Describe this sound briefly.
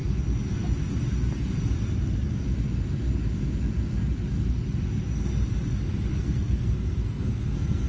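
Steady low rumble of a Boeing 737 airliner in flight, heard from inside the passenger cabin: engine and airflow noise during the descent, with a faint high-pitched whine above it.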